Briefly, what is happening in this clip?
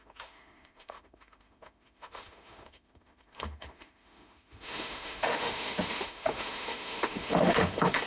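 Hand handling of EPP foam airframe parts and wiring as pieces are test-fitted into a hole in the fuselage: scattered small creaks, rubs and crinkles.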